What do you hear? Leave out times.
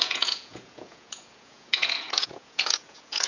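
Plastic puzzle pieces clicking and knocking as they are handled and set down on a wooden table.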